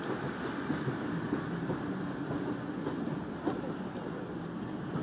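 Railway passenger coaches rolling past below: a steady rumble of wheels on the rails, with an occasional click.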